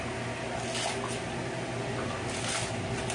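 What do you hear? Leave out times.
Kitchen knife chopping through fibrous green stalks on a wooden cutting board: a series of short, crisp cuts at an uneven pace, about eight in all.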